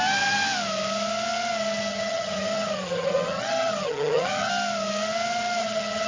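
Motors and propellers of radio-controlled aircraft in flight, heard from a camera on a chase aircraft: a steady low hum under a higher propeller whine that rises and falls with the throttle, dipping sharply about four seconds in, with a hiss of wind.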